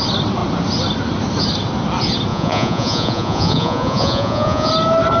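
ASC Quadren Q-3200 outdoor warning siren starting up about halfway through, several tones together rising slowly in pitch as it begins its test signal. A rhythmic high chirping goes on in the background.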